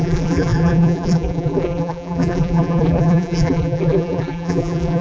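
Steady rumble inside the cab of a Mumbai suburban electric local train moving slowly along flooded track, with a few faint high clicks.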